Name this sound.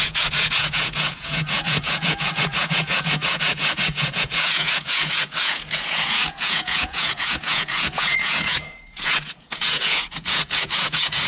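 sandpaper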